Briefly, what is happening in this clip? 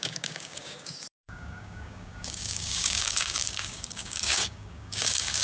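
A hand squeezing and pressing clear slime in a tub of foamy water, making dense wet crackling and crinkling with uneven sharp pops, over a low steady hum.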